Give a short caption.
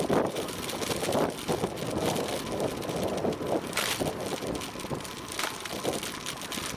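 A bicycle rolling along a paved road, with road and wind noise and a steady stream of rattles and knocks from the bike and its camera mount over the surface. Cars go by alongside.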